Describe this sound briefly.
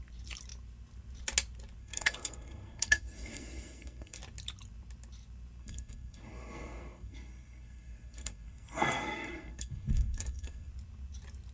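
Lock pick working the pins of a pin-tumbler challenge lock under tension: irregular small metallic clicks and scrapes as the pins are set, over a steady low hum.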